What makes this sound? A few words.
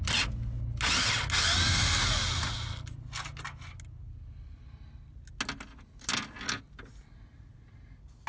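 power drill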